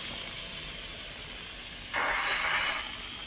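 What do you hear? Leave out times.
Instant Pot pressure cooker's steam release valve venting during a quick release.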